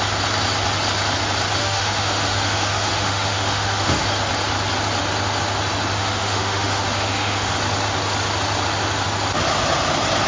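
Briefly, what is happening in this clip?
Mercedes-Benz Actros fire engine's diesel engine idling with a steady low hum.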